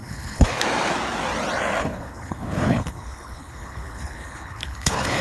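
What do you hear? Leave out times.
Propane torch flame hissing steadily as it heats the bearing journal of an aluminium two-stroke engine crankcase half.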